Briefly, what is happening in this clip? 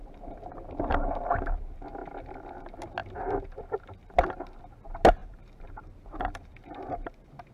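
A speargun firing underwater.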